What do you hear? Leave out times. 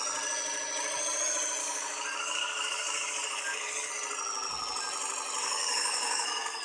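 Motor and gearbox of a rock-loaded radio-controlled Hino 700 dump truck whining and grinding as it crawls through mud.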